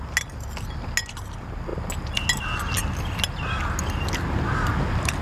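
Metal cutlery clinking and tapping against a plate or dish in scattered sharp clicks.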